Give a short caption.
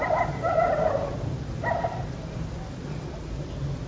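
Kitten mewing.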